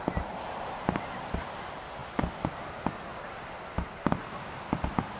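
Starmine fireworks barrage: aerial shells bursting in a rapid, irregular string of sharp bangs, about a dozen in five seconds.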